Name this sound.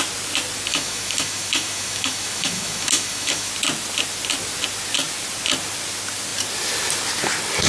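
ticking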